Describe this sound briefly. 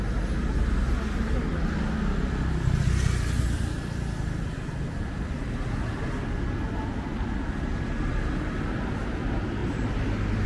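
City road traffic: a steady low rumble of cars and vans.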